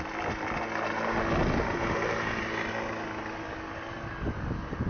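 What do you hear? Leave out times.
Water-cooled Kawasaki KT two-stroke mower engine in a model boat, running flat out with a steady note through a home-made silencer as the boat speeds away across the water, the sound easing slightly.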